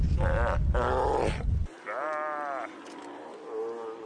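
Steller sea lions calling from a rock haul-out: pitched calls, the clearest about two seconds in, rising then falling in pitch, and a lower call near the end. A loud low rumble covers the first two seconds and cuts off abruptly.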